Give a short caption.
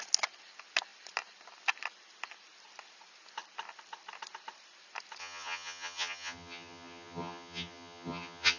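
Irregular small metallic clicks and ticks as a precision screwdriver drives tiny screws through a small metal hinge into a wooden lid.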